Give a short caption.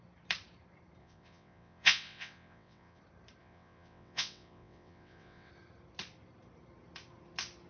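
Fire in a steel fire pit popping and crackling.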